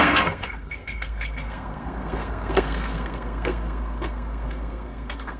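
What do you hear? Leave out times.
Metal being handled.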